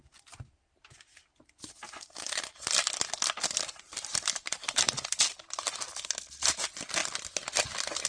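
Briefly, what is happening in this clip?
Trading-card pack wrapper being handled with scattered light rustles and taps.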